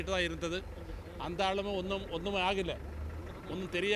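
A man speaking at length, with a steady low rumble underneath.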